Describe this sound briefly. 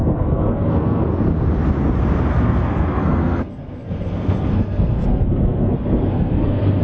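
Strong wind buffeting an outdoor camera microphone.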